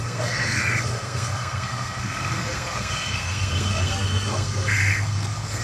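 Short bird calls, once about half a second in and again about four and a half seconds in, over a steady low hum.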